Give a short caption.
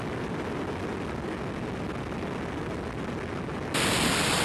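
Freefall wind rushing over a camera microphone: loud, steady noise.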